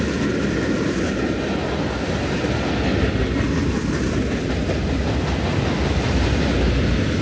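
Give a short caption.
Freight train's cars (tank cars and covered hoppers) rolling past at close range: a steady rumble of steel wheels on the rails, with a continuous run of rapid clicks.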